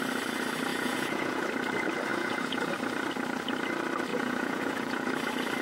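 A steady mechanical drone with a fast, even pulse, like an engine running.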